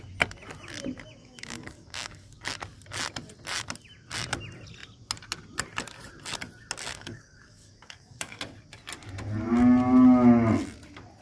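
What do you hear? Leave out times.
Sharp metallic clicks of a socket spanner turning the anchor bolt nuts on a steel handrail base plate.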